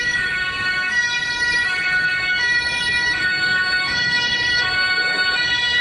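German fire engine's two-tone siren (Martinshorn) sounding on an emergency run, alternating steadily between a high and a low tone about every three-quarters of a second.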